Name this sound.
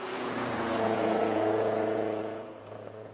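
car engine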